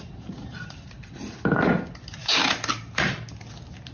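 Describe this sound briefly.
Clear Scotch tape being pulled off the roll and torn off in strips, in several short bursts.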